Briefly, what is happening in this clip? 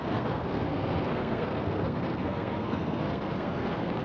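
Steady wind rushing over the microphone of a phone held by a rider on a moving 70cc motorcycle, drowning out the bike's small engine.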